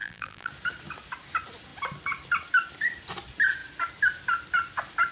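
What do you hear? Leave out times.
Two-week-old poodle puppy whimpering.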